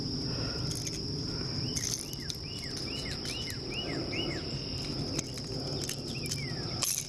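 Insects keep up a steady high-pitched drone, and in the middle a bird sings a run of about seven quick downward-slurred whistles, with two more near the end. A few sharp clicks come through as well.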